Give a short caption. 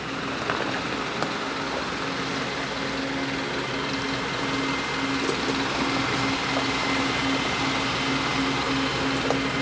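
Isuzu NPS 4x4 truck's diesel engine running at low revs as the truck crawls over a rocky track, a steady hum that grows louder as it comes up to pass close by, with occasional sharp clicks.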